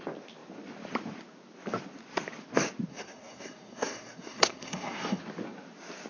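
Scattered knocks, clicks and rustles of a person moving about close to the microphone, with one sharp knock about four and a half seconds in.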